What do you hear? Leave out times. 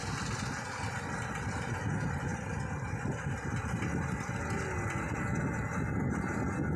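Steady low rumble of a rickshaw ride through town traffic, with wind buffeting the phone's microphone.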